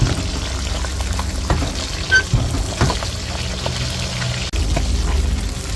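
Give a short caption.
Marinated daing (split dried fish) frying in hot oil in a wok: a steady sizzle with scattered crackles and spits.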